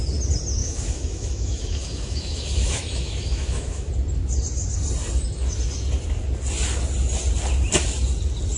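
Forest ambience: a few faint bird chirps over a steady low rumble, with a few short rustles.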